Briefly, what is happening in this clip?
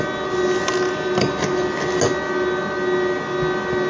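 A steady hum of several pitches, like a running household appliance, with scattered knocks and clinks as breakfast dishes and cereal are handled.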